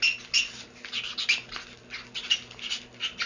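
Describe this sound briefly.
Trading cards being handled and sorted: a run of short, irregular squeaky rubs and scrapes.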